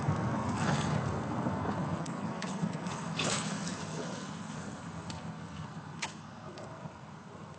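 A fishing rod cast with a topwater rat lure: a swish of the cast about three seconds in, and a few sharp clicks of rod and reel handling, over a low rumble that fades away.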